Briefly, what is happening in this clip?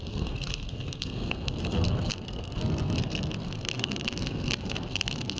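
Road bike descending at speed on rough tarmac: wind noise buffeting the camera microphone over the steady rumble of the tyres on the road, with frequent irregular rattling clicks as the bike goes over bumps.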